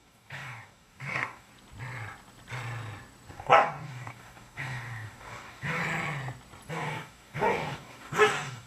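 Dogs growling in repeated short bursts while play-fighting over a tug toy, with a few louder, sharper barks or snarls: one about three and a half seconds in and two near the end.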